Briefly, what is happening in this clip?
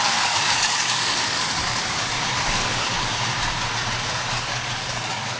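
Marx tinplate O-gauge electric toy trains running on three-rail tin track: a steady whirring rattle of the small motors and wheels, over a low steady hum.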